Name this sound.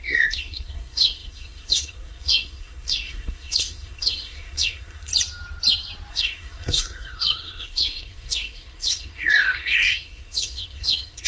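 animal chirping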